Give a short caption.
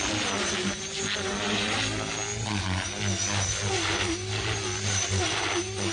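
Align T-Rex 470 electric RC helicopter flying hard aerobatics: main rotor blades whooshing and slapping under a steady high motor whine.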